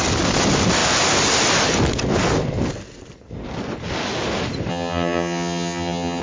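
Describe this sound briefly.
Strong wind rushing over a helmet camera's microphone in freefall.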